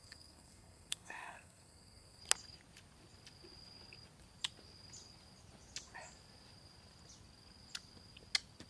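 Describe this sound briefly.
Close-up eating sounds of a person sucking and chewing green lime segments: scattered sharp lip smacks and clicks with a few short slurps. A steady high insect trill runs underneath.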